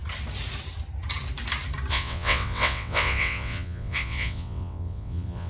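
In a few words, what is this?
spray can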